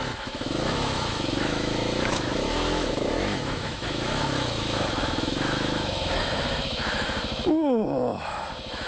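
KTM 690 Enduro R's single-cylinder engine revving up and down under load off-road, its pitch swinging with the throttle, then its revs dropping sharply about seven and a half seconds in.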